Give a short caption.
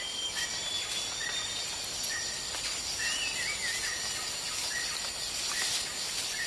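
Tropical rainforest ambience: a steady high-pitched insect drone.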